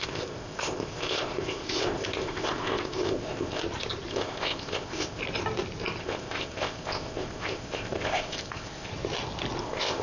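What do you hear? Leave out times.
Close-miked eating: irregular crunching and chewing of food, including a lettuce wrap of pork belly.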